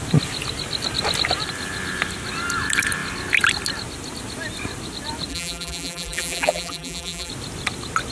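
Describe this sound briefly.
Muddy water dripping and splashing into a small water-filled hole in wet mud, with sharp wet splats and clicks. A fast, even pulsing animal call runs steadily behind it.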